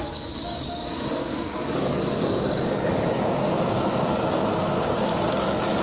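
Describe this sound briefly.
Handheld canister gas blowtorch burning with a steady rushing hiss as its flame sears fish slices.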